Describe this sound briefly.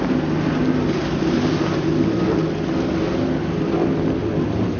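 Mercury Racing 300R outboard on a Velocity race boat, running hard at speed with a steady engine note over water and spray noise.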